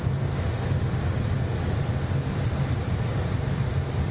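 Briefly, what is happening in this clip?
Airbus A320 cockpit noise on final approach: a steady, loud low rumble of airflow and engines that does not change.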